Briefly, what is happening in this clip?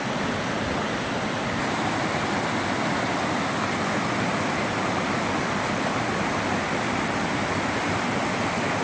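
Water of the Selkefall, a small waterfall, rushing over rock steps and rapids.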